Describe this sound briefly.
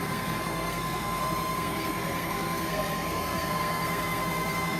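Engine running steadily, with a steady high whine held over it.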